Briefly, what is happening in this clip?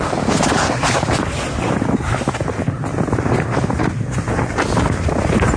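Footsteps walking through deep, wet snow, an uneven series of soft steps.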